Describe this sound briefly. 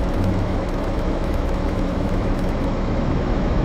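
Steady background hiss with a faint low hum, room tone picked up by an open desk microphone.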